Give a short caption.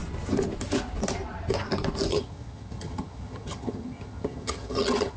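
Printed corrugated cardboard box being handled: flaps folded open and tucked shut, cardboard rubbing and scraping, with irregular taps and snaps.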